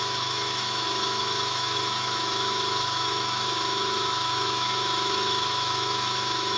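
Small electric vacuum pump running steadily to draw down a vacuum bag over a composite wing repair: an even hum with a slow, regular warble, the bag still being evacuated while the vacuum builds.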